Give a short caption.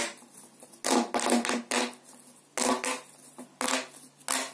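Corrugated plastic washing-machine drain hose being pushed together and pulled out by hand.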